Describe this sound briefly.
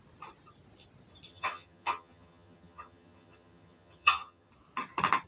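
Irregular small clicks and taps from handling small screws and a screwdriver, about a dozen.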